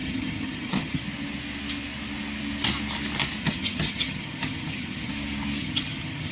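A rag rubbing along a large steel blade, wiping it down with alcohol. A sharp knock comes about half a second in and another about two and a half seconds in, followed by a quick run of small taps and scrapes.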